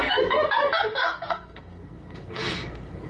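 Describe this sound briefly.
Young people laughing.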